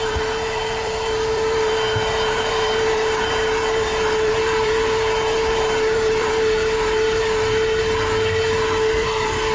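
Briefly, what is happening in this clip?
Handheld Hoto car vacuum cleaner running steadily, a constant motor whine over rushing air, as its nozzle is worked over a carpeted car floor mat. A few soft knocks come from the nozzle bumping the mat.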